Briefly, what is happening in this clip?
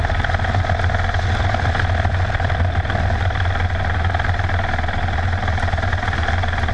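Mil Mi-24 helicopter in fast, low flight, heard from a camera mounted on its outside: a steady low drone of rotor and turbine engines with a fainter steady whine above it, starting abruptly.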